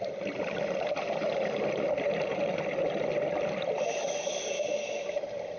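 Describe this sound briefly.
Scuba breathing heard underwater through a regulator.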